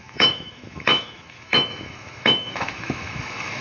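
A rusty square steel tube striking a quartz-veined ore rock four times, roughly two thirds of a second apart, each blow a sharp clink with a brief metallic ring.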